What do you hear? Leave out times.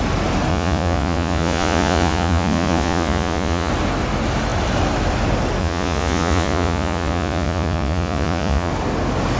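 Wind buffeting the microphone over the wash of water in the strait, swelling and easing in gusts, with a low steady hum underneath.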